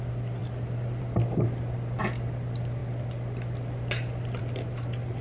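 A spoon scooping relish from a glass jar into a glass dish of mashed chickpeas: two light taps on glass a little over a second in, then a few soft, wet scrapes, over a steady low hum.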